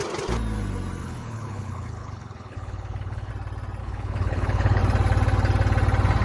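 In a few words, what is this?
tractor engine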